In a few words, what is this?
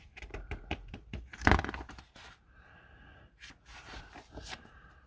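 magazine page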